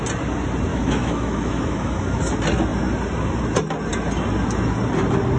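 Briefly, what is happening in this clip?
Steady hum and noise of industrial machinery running, broken by about a dozen short, sharp clicks and metallic knocks at uneven intervals.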